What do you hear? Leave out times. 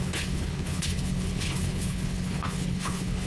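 A few faint, scattered taps and rustles as a stack of cut fabric, cotton batting and insulating lining is moved aside on a cutting mat beside a paper pattern, over a steady low hum.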